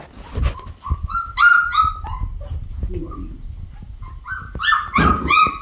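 Flat-coated retriever puppies, 24 days old, giving short high-pitched yelps. There are two quick runs of about five or six yelps each, one about half a second in and one near the end, with faint knocks between them.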